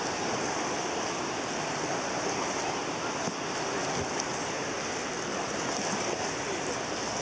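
River water rushing steadily around an inflatable raft on a fast-flowing stretch of river.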